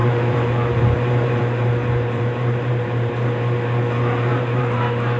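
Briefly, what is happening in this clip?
Steady hum of a small electric fan running.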